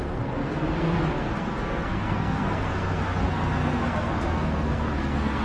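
City street traffic: car engines running past in a steady din.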